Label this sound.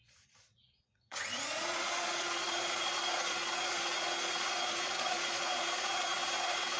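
hand mixer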